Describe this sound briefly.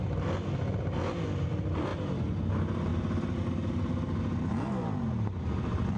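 A vintage Ducati race motorcycle engine running and being revved by hand.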